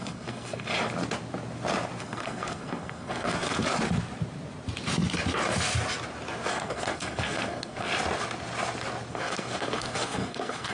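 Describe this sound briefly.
Paper courier envelope crinkling and rustling in irregular short bursts as a kitten wriggles and plays inside it.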